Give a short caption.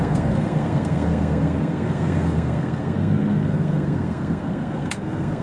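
Steady background rumble.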